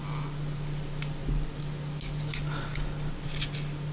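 Fingernails picking and scraping at the edge of a paper sticker on a small hard-plastic housing, giving faint, irregular little clicks and scratches.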